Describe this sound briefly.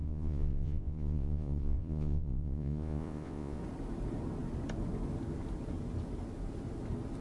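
Cabin sound of a 2006 Honda Accord automatic on the move: steady engine hum with tyre and road noise and some wind noise.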